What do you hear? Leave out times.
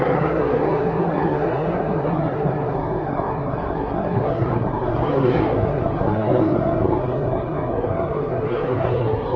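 Steady vehicle engine and road noise.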